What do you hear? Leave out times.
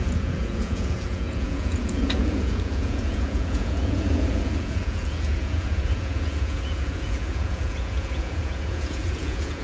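An aircraft passing overhead.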